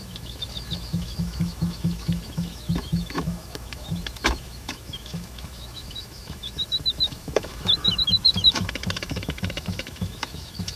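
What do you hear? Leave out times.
Eight-day-old Silver Laced Wyandotte chicks peeping, a busy run of short, high chirps in quick series, with scattered light taps.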